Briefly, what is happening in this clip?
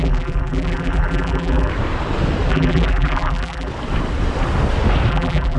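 Strong wind buffeting the camera microphone: a loud, uneven rumble.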